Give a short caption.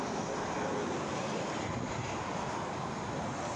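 Wind buffeting the phone's microphone over a steady wash of road traffic.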